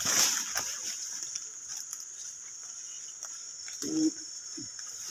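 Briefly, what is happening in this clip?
Steady high-pitched insect drone of forest cicadas or crickets.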